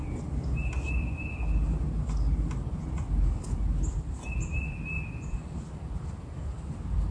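A bird calling: a steady high whistled note, each about a second long, given twice, with a few short higher notes between, over a low background rumble.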